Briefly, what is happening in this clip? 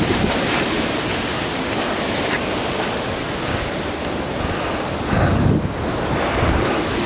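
Hurricane-force wind blowing in gusts and buffeting the microphone, a dense, steady rush of noise.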